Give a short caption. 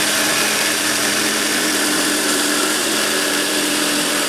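DeWalt cordless jigsaw cutting through plywood, its blade on the straight up-and-down setting (orbital position one) for a smooth cut. It starts suddenly and runs at a steady pitch and level throughout the cut.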